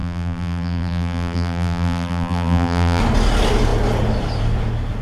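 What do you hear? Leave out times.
A motor vehicle passing.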